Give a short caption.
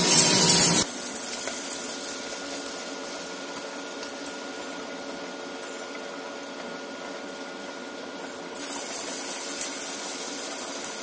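Banana-flower vadai deep-frying in hot peanut oil.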